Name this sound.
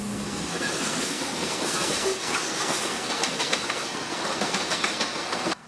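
train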